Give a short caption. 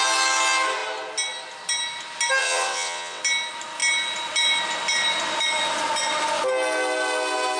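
A freight train rolling past with rumbling wheel noise.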